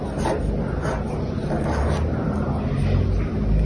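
Felt-tip marker writing on a sheet of paper in short, faint strokes, finishing a word.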